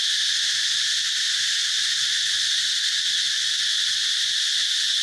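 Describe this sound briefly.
A steady, high-pitched drone of a dense insect chorus, unchanging throughout.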